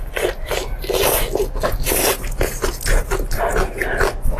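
Close-miked chewing and biting of braised meat: a steady run of irregular short clicks and smacks from the mouth.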